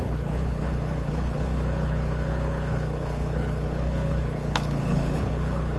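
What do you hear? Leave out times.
An engine runs steadily, powering a hydraulic log-loader crane on an ATV log trailer as it lifts and swings a log onto the trailer.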